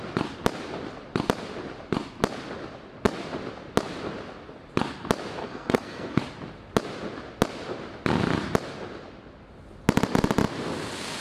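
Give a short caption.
A 180-shot fireworks battery (FUROR FC180MK-1, 20, 25 and 30 mm tubes) firing a continuous barrage: dozens of sharp shots and bursts in quick succession over a dense rushing noise.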